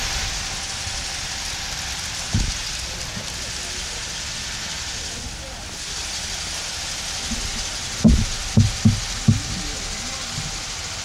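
Steady outdoor hiss with faint, indistinct voices, broken by a dull low thump about two and a half seconds in and then four muffled thumps in quick succession around eight and a half to nine and a half seconds in.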